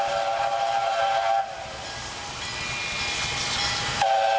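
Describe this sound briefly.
Chinese QJ steam locomotive's chime whistle blowing a chord of several tones as the train approaches: two long blasts, a short one and a long one, the grade-crossing signal. After a gap filled by the rising noise of the approaching locomotive, another long blast sounds as it reaches the camera, its pitch sagging slightly as it passes.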